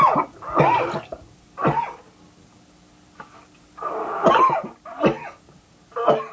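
A man coughing in two bouts of three coughs, with a pause of about two seconds between them.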